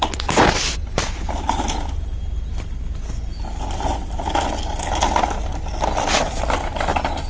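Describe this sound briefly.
Scattered knocks and steps.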